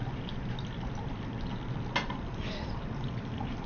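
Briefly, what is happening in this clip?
Water from a bathroom tap running in a thin stream into the sink, with dripping and a few faint clicks.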